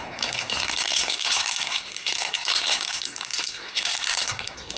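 Thin plastic bread bag crinkling in irregular bursts as a cat bites and tugs at the bread slice held in it.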